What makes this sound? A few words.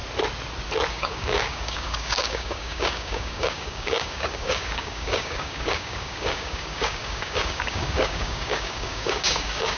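chewing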